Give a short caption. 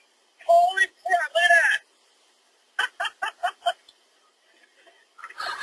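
Replica of Archimedes' steam cannon firing.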